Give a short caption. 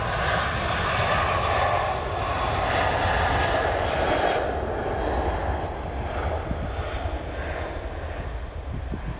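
Twin turbofan engines of a Boeing 737 airliner at takeoff power on its takeoff roll.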